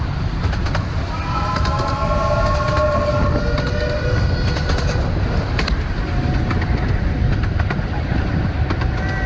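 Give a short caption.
Miniature steam locomotive whistle blowing a long series of chord-like blasts that change pitch from one blast to the next, over the steady low rumble and clatter of the carriages running on the track.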